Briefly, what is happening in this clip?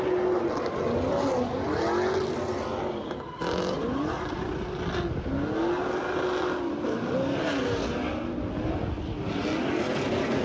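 A truck engine revved hard several times in quick rises and falls.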